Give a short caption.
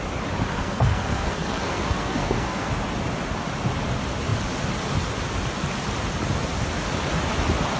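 Steady rush of a small river running over rapids.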